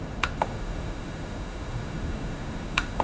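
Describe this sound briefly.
Sparse computer keyboard keystrokes and mouse clicks: about a dozen sharp clicks spread unevenly, over a faint low background hum.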